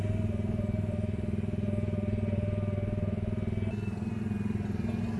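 Small petrol engine of an Autopia ride car running steadily, with a fast, even putter.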